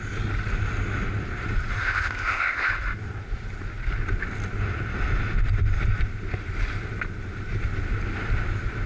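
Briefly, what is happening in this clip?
Wind rumbling on a head-mounted camera's microphone and skis scraping over packed, rutted snow on a downhill run, the scraping hiss rising and falling over and over.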